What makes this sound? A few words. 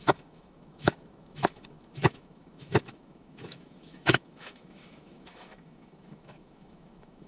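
knocks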